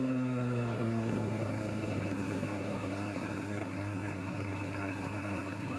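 C8 Corvette's 6.2-litre LT2 V8 firing up through its quad-tip exhaust: a sharp flare of revs at the start, then easing down into a steady, loud idle.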